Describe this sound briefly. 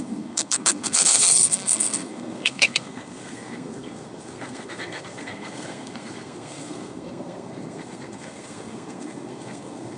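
Rottweiler puppies panting softly.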